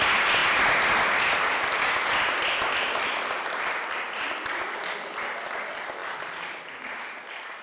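Audience applauding, loud at first and slowly dying away.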